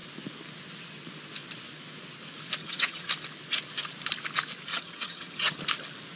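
African wild dog lapping water: a quick, fairly even run of short wet clicks, about four or five a second, starting faintly and growing denser from about three seconds in. Faint high chirps of small birds sound now and then.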